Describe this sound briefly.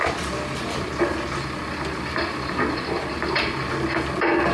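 Rabbits shuffling in straw bedding.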